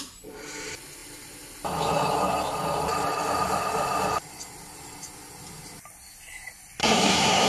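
Metallographic grinding and polishing machine running, a steel threaded-rod specimen held against its wet rotating disc: a steady hiss of abrasion and water with faint steady motor tones. The sound jumps in loudness several times, louder from about one and a half seconds in to halfway, and again near the end.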